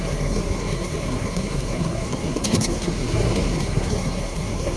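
Truck engine running steadily at low speed, a low even hum, with a brief click about two and a half seconds in.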